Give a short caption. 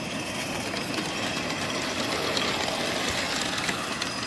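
Live-steam Forney tank locomotive running along its garden-railway track, with steady steam and mechanical running noise and wheels rattling on the rails.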